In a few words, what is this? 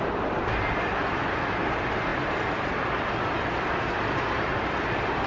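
rain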